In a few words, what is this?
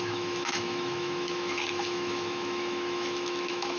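screwdriver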